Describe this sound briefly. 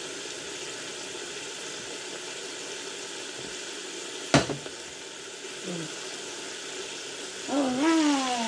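Steak sizzling steadily in butter in a covered frying pan, with a few sharp clinks spread through.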